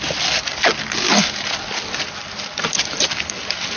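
Fabric microporous tape being peeled off its roll and wound around a finger dressing: a few short peeling pulls in the first second and a half, then quieter handling of the tape.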